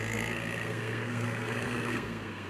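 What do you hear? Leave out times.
Mahindra 415 DI tractor's four-cylinder diesel engine running steadily while pulling a fully loaded trolley.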